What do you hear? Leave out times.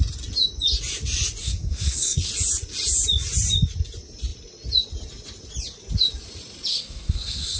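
Birds chirping in the background.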